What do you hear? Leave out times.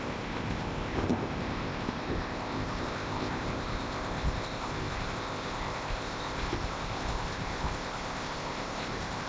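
A small creek running over a shallow riffle: a steady rushing of water.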